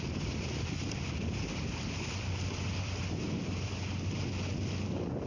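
Wind buffeting the microphone in a steady low rumble, with water noise beneath it.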